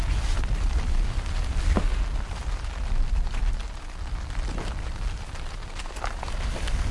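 A loud, uneven low rumble that swells and eases, with a few light clicks and knocks over it.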